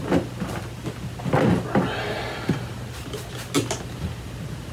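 A cloth wiping over the plastic housing of a Bernina 6100 upright vacuum cleaner, with scattered light knocks as it is handled. There is one sharper knock about a second in, followed by about a second of rubbing.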